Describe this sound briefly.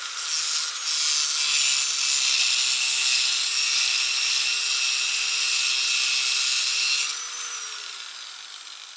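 Electric grinder with a thin abrasive cut-off wheel starting up with a steady whine.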